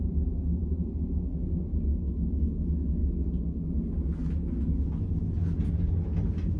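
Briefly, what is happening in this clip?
Steady low rumble and hum of a cruise ship under way at sea, heard inside a small cabin bathroom.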